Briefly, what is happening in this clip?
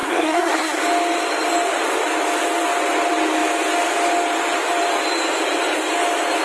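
Rows of yarn spinning frames running together in a mill hall: a loud, steady whir of many spindles and rollers, with a thin steady whine running through it.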